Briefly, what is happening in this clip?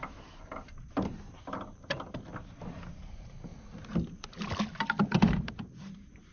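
Trolling motor being handled and set out on a boat: irregular knocks, clicks and rattles of the motor and its mount against the boat.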